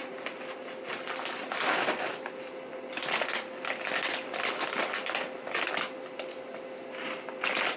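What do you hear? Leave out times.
Crunching and chewing of Andy Capp's Fire Fries, crisp corn-and-potato snack sticks, in irregular crackly clicks.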